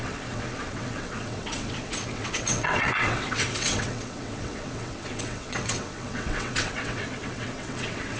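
Small dogs playing on a wooden parquet floor: claws clicking and scuffling, with panting. The clicks come in a brief louder cluster about two and a half seconds in, then scattered through the rest.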